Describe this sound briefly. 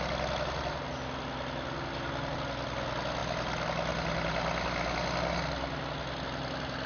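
Northwest cable-operated power shovel's engine running hard as the shovel digs and swings.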